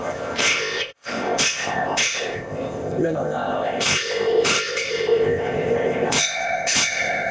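Large brass temple bells hanging on chains, rung by hand: about eight irregular clangs, each leaving a ringing tone, with bells of different pitches sounding over one another.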